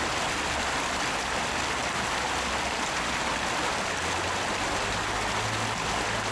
二叭仔溪, Shuangcheng Rd., Xindian Dist. - The sound of water streams
The sound of water streams, Traffic Sound
Zoom H4n+ Rode NT4